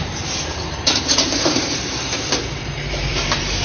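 Metal cake tin being set onto the wire rack of a gas oven: a few sharp clattering knocks, with a heavier knock at the end. A low steady hum comes up in the background about three seconds in.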